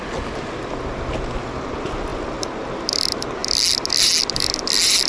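Fishing reel's drag buzzing in several short runs starting about three seconds in, as a hooked steelhead pulls line off. A steady wash of river and wind runs underneath.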